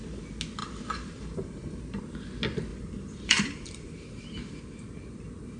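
A kitchen knife slicing peeled Korean melon on a wooden cutting board: a few light, irregular taps. About three and a half seconds in comes a louder, sharper clink of a dish set down on the stone countertop.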